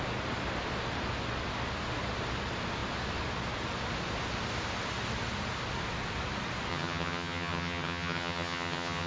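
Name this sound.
surf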